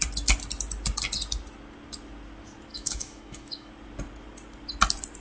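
Typing on a computer keyboard: a quick run of key clicks for about two seconds, then a few scattered clicks and a short flurry near the end.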